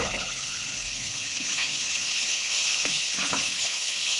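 Shredded cabbage and carrots sizzling in oil in a frying pan, with a steady hiss. A utensil knocks and scrapes against the pan a few times as the vegetables are stirred.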